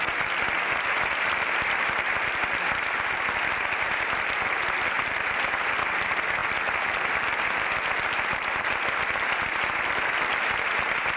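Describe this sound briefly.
Theatre audience applauding, a dense, steady clapping that keeps up without a break.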